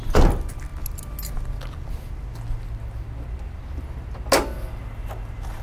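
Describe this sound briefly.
A Mazda MX-5's door and bonnet being handled.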